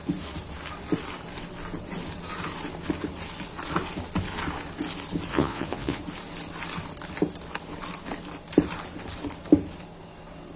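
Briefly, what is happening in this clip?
A hand squishing and kneading thick urad dal batter with chopped onion in a steel bowl.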